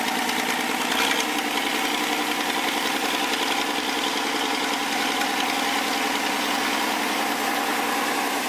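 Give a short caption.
Engines of off-road trial vehicles running steadily, the pitch shifting a little now and then.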